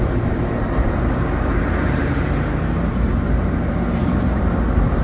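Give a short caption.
Continuous low engine rumble with a faint hum that slides up and down in pitch, over a steady outdoor rush.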